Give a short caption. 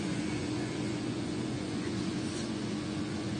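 A steady hum and hiss with one constant low tone, from a running fan or appliance.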